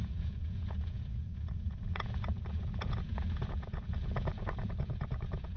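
Vehicle driving fast on a dirt road, heard from inside the cab: a loud, steady low rumble of tyres and running gear, with frequent sharp clicks and knocks as stones and bumps jolt the car.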